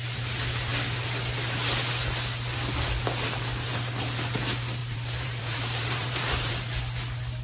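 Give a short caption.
Thin clear plastic bag crinkling and rustling continuously as a compressed plush teddy bear is worked out of it by hand.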